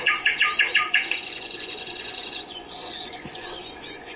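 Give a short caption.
Several songbirds singing at once: many quick high chirps and whistled notes.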